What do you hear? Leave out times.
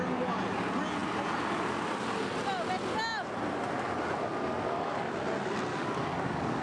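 A pack of bomber-class short-track stock cars running laps on an oval, a loud, continuous din of engines whose pitch rises and falls as cars come through the turns and pass by.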